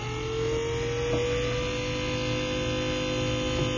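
Small DC motor running under a homemade IGBT motor controller as a throttle pedal is pressed, giving a faint steady whine. Its pitch creeps up slightly in the first second or so as the motor gains speed, then holds, showing the throttle setting the motor's speed. A low hum sits underneath.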